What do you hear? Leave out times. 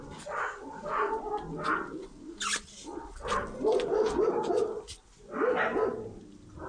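Dogs making short, irregular vocal sounds, with scattered sharp clicks and rustles.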